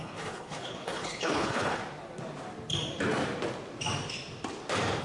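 Squash rally: the ball is struck by rackets and hits the court walls in several sharp, faint smacks roughly every one to two seconds. A few short squeaks of court shoes on the wooden floor come between the hits.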